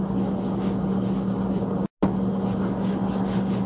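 Round applicator pad rubbing cream conditioner into an eel-skin wallet: faint, soft repeated swishing strokes, over a steady low hum. The audio cuts out for an instant about two seconds in.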